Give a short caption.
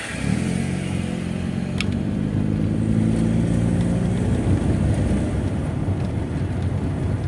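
Mercedes-Benz car's engine and tyre noise heard from inside the cabin while driving slowly.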